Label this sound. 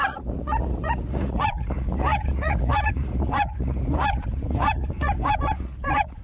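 goose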